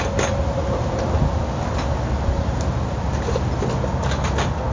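Scattered metallic clicks and clinks of a ratchet with a spark-plug socket being fitted onto a small engine's spark plug and worked, with a quick cluster of clicks about four and a half seconds in, over a steady low rumble.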